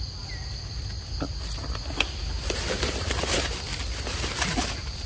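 A steady, high insect drone runs throughout. From about halfway through, for a couple of seconds, there is rustling and crunching in dry leaf litter, with a few sharp clicks.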